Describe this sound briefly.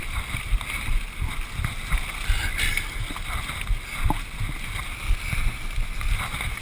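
Norco Revolver 9.2 HT hardtail mountain bike rolling over a gravel and dirt trail: a steady rumble of wind on the camera microphone and tyres on the ground, with frequent small clicks and rattles from the bike over the bumps.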